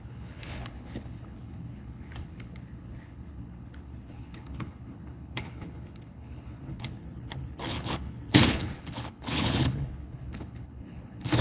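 Bolts being worked in with hand tools: short bursts of rapid ratchet-like clicking in the second half, with scattered single clinks earlier, over a steady low hum.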